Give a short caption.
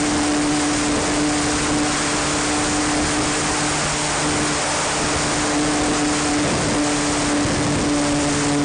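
An RC plane's E-flite Power 160 brushless electric motor on 12S, driving its propeller, heard from on board: a loud, steady propeller drone whose pitch shifts slightly a few times as the throttle changes, over a rush of wind across the microphone.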